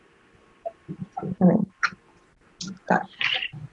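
Videoconference audio that is mostly near silence, broken by a few faint, brief snatches of voice about one and a half and three seconds in.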